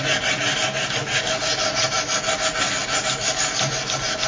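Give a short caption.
A Wicked Edge diamond stone stroked rapidly back and forth along the M390 steel edge of a Benchmade Nakamura knife blade, a steady gritty scraping.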